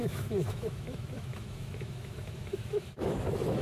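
A man laughing in short falling bursts in the first second or so, over a steady low rumble. The rumble cuts off abruptly a little after three seconds in and comes back louder.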